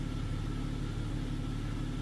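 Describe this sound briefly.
Inline-six engine of a 1984 AMC Eagle idling steadily on its freshly rebuilt Motorcraft 2150 two-barrel carburettor while the idle is being adjusted. A thin, steady whine sits above the engine sound.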